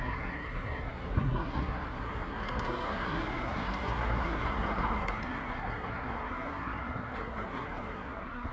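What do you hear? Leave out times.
Wind buffeting the microphone of a camera on a moving bicycle, with tyre and street-traffic noise.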